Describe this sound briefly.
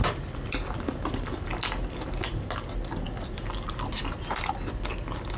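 Close-up mouth sounds of eating: chewing and crunching with many small sharp clicks.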